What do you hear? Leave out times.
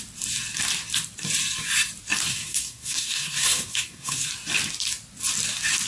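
Butter being creamed with sugar by hand on a porcelain plate: a continuous run of soft, irregular squishing and smearing strokes as the fingers work the mixture and scrape the plate.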